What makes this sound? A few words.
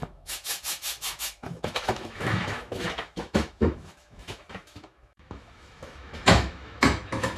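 aerosol spray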